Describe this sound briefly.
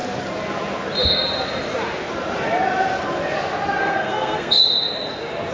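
Wrestling shoes squeaking on the mat as the wrestlers move their feet.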